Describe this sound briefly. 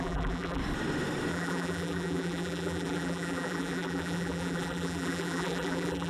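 Kubota rice combine harvester's diesel engine running steadily under load while it cuts and threshes rice, with a thin steady whine above the low engine note.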